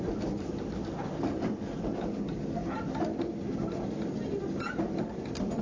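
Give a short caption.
Steam railway carriage running along the track, heard from on board: a steady, loud rumble with frequent irregular clicks and rattles from the wheels and coach.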